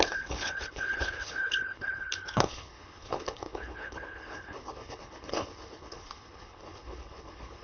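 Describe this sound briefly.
Colored pencil scratching and rubbing on paper, with small clicks and taps.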